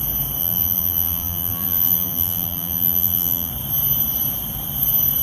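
Insects droning steadily in a high-pitched, continuous ring made of several thin tones, over a low rumble.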